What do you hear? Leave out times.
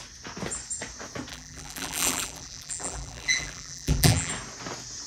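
Aluminium foil crinkling as a foil-wrapped piglet is lifted from a metal tray.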